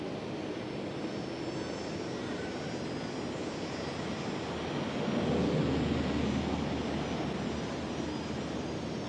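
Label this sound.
drone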